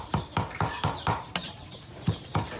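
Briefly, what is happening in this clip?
Cleaver chopping raw pork on a wooden chopping board.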